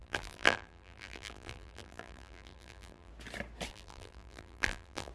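Deck of tarot cards being shuffled by hand: an irregular run of light flicks and snaps of card against card, the sharpest about half a second in.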